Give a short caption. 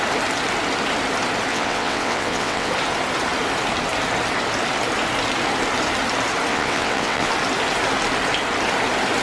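Heavy rain falling steadily on trees and a corrugated sheet-metal roof, with runoff splashing off the roof edge.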